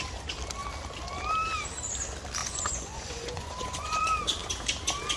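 Short arched calls, each rising and falling in pitch, repeating several times a second at a few different pitches, as from more than one animal, with scattered faint clicks.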